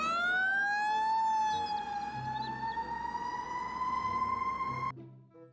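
Fire engine siren wailing, its pitch rising slowly and unevenly, then cutting off suddenly about five seconds in.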